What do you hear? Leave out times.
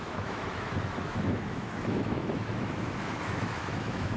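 Jet engines of an Airbus A340-300, its four CFM56 turbofans at takeoff thrust during the takeoff roll. They make a loud, steady rushing noise, with wind buffeting the microphone underneath.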